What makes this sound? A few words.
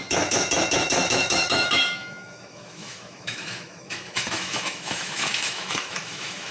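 mixing bowl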